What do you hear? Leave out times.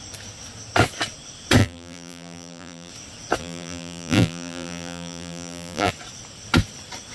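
Crickets chirring steadily and high.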